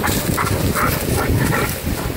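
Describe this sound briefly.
Wind noise on the microphone.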